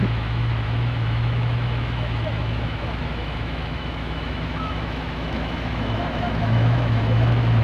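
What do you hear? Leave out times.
Engine of a vehicle stuck in floodwater, running and revved in steps as it is pushed free.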